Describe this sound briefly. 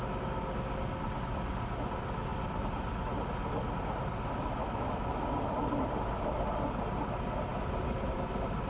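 Train running along the track: a steady rolling rumble and rush of noise with a few faint steady hums over it.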